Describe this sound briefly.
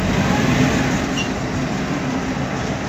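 Inside a MAN Lion's Classic city bus under way: the engine's steady drone with a whine from the drivetrain that rises and falls in pitch as the bus speeds up and slows, which the uploader calls a noisy differential.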